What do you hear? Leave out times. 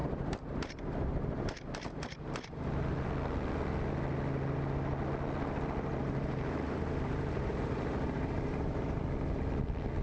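Helicopter engine and rotor running steadily, heard from the open doorway with wind on the microphone.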